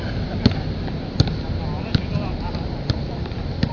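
Basketball being dribbled on an outdoor hard court: five sharp bounces, roughly one every three-quarters of a second, over steady low background noise.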